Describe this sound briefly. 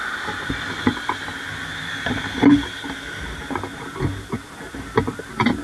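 Locomotive-hauled passenger train rolling past.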